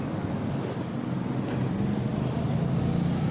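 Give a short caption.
Fukuoka City Subway 1000N series six-car electric train running along the track at a distance: a steady running noise with a low hum.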